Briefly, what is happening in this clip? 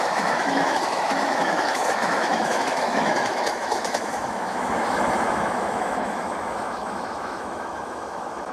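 Electric-hauled passenger train passing close by. The rumble grows as it approaches.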